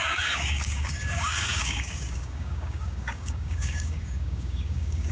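Electric Traxxas Slash RC truck driving across grass in two short bursts of throttle, each a brief motor whine with tyre and grass noise, about half a second and a second in.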